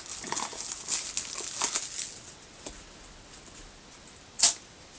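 Plastic packaging of a Mystery Mini blind box crinkling and being torn open by hand, without scissors. Scattered crackles, with a louder one near the end.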